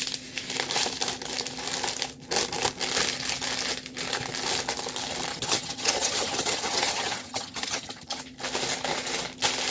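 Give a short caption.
Packaging crinkling and rustling continuously as a diamond painting kit is unwrapped by hand.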